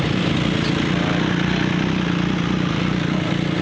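Ferrari supercar engine running at low, steady revs as the car rolls slowly by: a continuous low engine note with no revving.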